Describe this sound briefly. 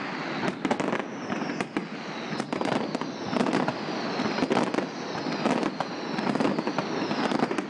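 Fireworks display going off in a rapid run of bangs over a continuous crackle.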